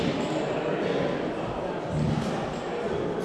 Dehrn, public hall, after funeral feast - after funeral feast, women collecting dishes
wed 06.08.2008, 16:35
after funeral feast in the public hall, women cleaning up, collecting dishes